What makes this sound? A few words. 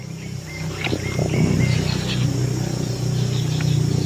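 ambience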